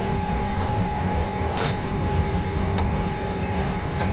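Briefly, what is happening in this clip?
Steady hum of a Boeing 787 cabin's air system at the gate, with a constant tone.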